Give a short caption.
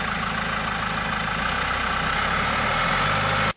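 Farm tractor diesel engines running steadily, heard in edited clips. First there is a deep drone with a slurry tanker in tow.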